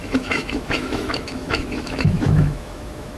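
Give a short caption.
Close-miked chewing and biting of rice mixed with fried chicken.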